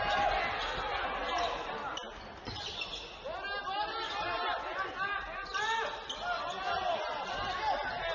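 Basketball game play on a hardwood court: the ball bouncing as it is dribbled, with sneakers squeaking in many short chirps through the second half, over shouting voices from players and crowd echoing in a large gym.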